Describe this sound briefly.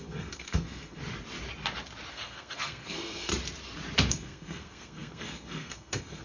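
A hand brayer rolled back and forth over a sheet of paper on a tabletop board.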